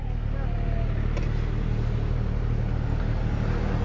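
Motorcycle engines idling, a steady low drone.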